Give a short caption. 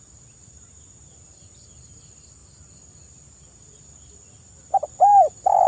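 Spotted dove cooing.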